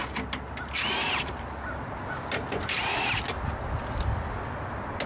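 Milwaukee Fuel cordless driver spinning screws out of a grille panel in two short bursts, about a second and about two and a half seconds in, each a brief whine that rises and falls in pitch. A few small clicks come between the bursts.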